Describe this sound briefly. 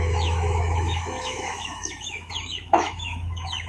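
Long-reach Sumitomo Link-Belt excavator's diesel engine running with a low hum that swells and eases as it digs, with birds chirping throughout. A few sharp knocks stand out.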